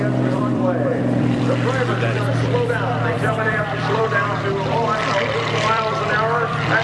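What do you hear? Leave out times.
Propeller aircraft engines: a steady low drone from a radial-engine plane throughout.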